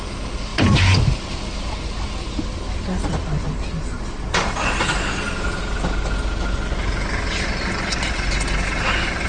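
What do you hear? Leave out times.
Vehicle engine idling steadily.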